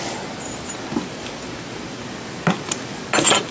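Small handling taps of fingers and baked polymer clay pieces on a work surface over quiet room tone: one sharp tap nearly two and a half seconds in, then a quick run of clicks.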